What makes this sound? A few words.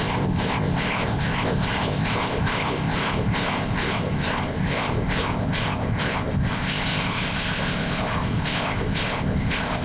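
steam cleaner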